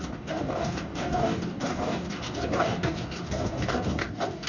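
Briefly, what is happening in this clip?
CNC rebar stirrup bending machine starting up abruptly and running, feeding steel wire through its straightening rollers and bending it into square stirrups: a steady mechanical clatter with rapid clicks and knocks.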